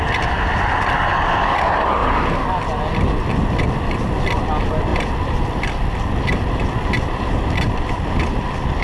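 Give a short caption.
Wind rushing over a chest-mounted action camera's microphone as a bicycle rolls along a paved road, a steady low rumble with light ticking.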